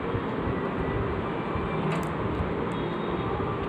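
Steady, even background noise like a fan or distant traffic, with a few faint clicks about two seconds in as plastic stencils are handled.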